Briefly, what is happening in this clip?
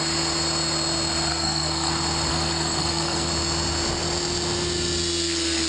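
Align T-Rex 600E Pro electric RC helicopter in flight, heard from a camera mounted on the helicopter: a steady whine from the brushless motor and drive gears over the whoosh of the spinning rotor blades.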